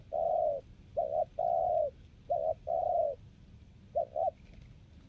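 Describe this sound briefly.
Spotted dove cooing.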